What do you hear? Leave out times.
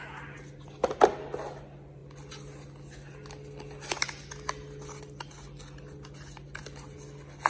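Small cardboard boxes being handled and opened by hand: scattered light taps, scrapes and rustles of card, with a few sharper clicks.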